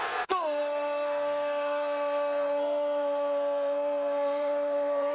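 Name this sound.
commentator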